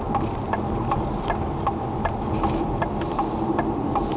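A car's turn-signal indicator clicking at an even pace, a little over two clicks a second, over low road and engine rumble inside the cabin.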